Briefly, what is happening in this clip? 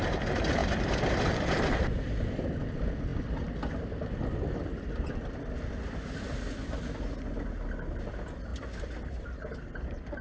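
Vehicle driving on a stony dirt track, its tyres rolling over gravel amid loud, even road and wind noise.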